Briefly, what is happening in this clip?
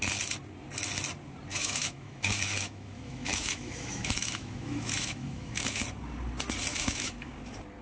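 Stick (arc) welding on square steel tubing.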